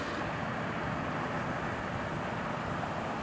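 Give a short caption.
Steady outdoor background noise: a low rumble with a hiss over it, no distinct events.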